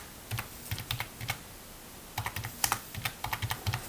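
Typing on a computer keyboard: a run of faint, irregular keystrokes with a short pause about halfway through.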